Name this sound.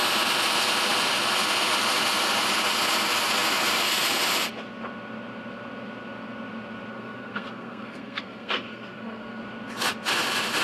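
welder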